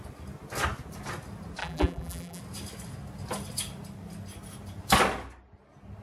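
Several scattered knocks and clicks, the loudest about five seconds in, over a steady low hum.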